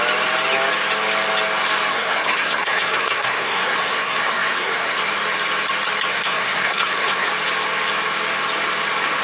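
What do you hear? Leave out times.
Kitchen knife chopping onion on a plastic cutting board: runs of quick, sharp taps with pauses in between.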